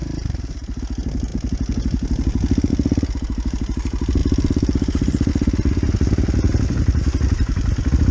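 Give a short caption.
Motorcycle engine running steadily under way, its firing pulses continuous throughout.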